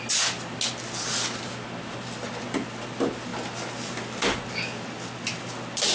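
Scattered knocks, clicks and short scrapes as model railroad layout scenery is pried and pulled apart by hand and with a hand tool, with a steady low hum underneath.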